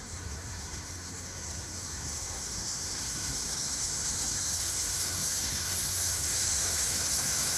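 Car engine and road noise heard from inside the cabin: a steady low hum under a rushing hiss that grows gradually louder.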